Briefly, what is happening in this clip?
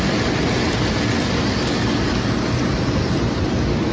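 O gauge model passenger trains running on three-rail tubular track.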